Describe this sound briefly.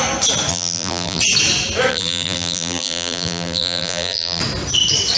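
A basketball being dribbled on a hardwood gym floor, with sneakers squeaking in short, sharp chirps as players cut and stop, echoing in the gym.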